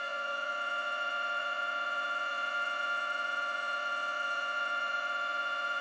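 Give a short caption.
Federal Signal 3T22 electromechanical siren sounding its noon blast.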